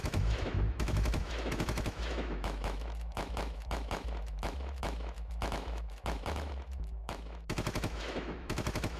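Light machine-gun fire in repeated bursts, each a string of rapid shots a second or two long, with short breaks between and a brief lull about three-quarters of the way through.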